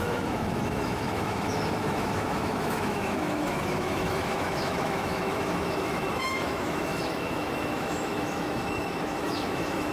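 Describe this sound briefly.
Diesel-hauled freight train rolling past with its brakes applied, the brake shoes squealing in several steady tones over the rumble of wheels on rail. The brakes are dragging so hard that they are burning.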